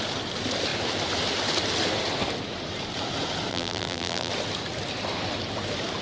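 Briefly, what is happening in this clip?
Rhine Falls waterfall rushing steadily as a dense, even roar of falling and churning water that swells and eases a little from moment to moment.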